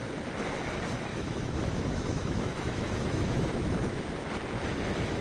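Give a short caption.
Kawasaki Ninja H2 sportbike's supercharged inline-four accelerating at highway speed, with a loud rush of wind on the microphone that nearly covers the engine.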